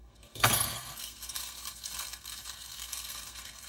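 Kitchenware being moved: a dish lands with one sharp clank about half a second in, ringing briefly, followed by quieter clinking and clatter on the counter.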